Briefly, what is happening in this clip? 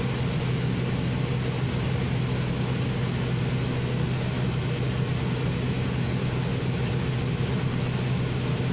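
New Flyer XD40 diesel transit bus idling while stopped, heard from inside the passenger cabin: a steady low engine hum that does not change.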